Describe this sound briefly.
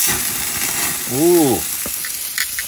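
Whole spatchcocked chicken sizzling steadily on the grates of a gas grill over direct flame.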